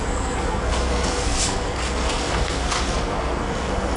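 A loud, steady low rumble with a hiss over it, with a few faint ticks in the second half.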